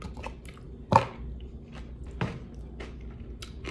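Close-up chewing of a mouthful of cereal, with small crisp crackles throughout. Two sharper clicks, about a second in and again past two seconds, come from a metal spoon touching the ceramic bowl.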